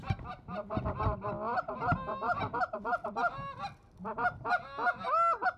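Canada geese honking and clucking, many short calls overlapping in a quick series, with a brief lull about four seconds in and louder honks after it.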